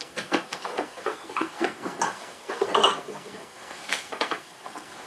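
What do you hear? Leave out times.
Kitchen items and tools being handled, moved and set down on a wooden counter and shelves: scattered clinks and knocks with a couple of brief swishes.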